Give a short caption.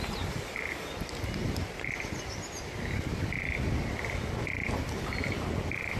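Frogs in the rice paddies calling.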